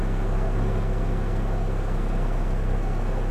Sound effects > Vehicles
Porsche Cayenne Idling
Recorded from the exhaust from the car, mixed with the recording from the engine.